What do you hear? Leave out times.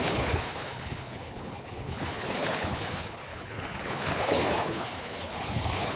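Sea waves breaking on the shore at night.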